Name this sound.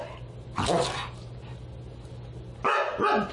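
dog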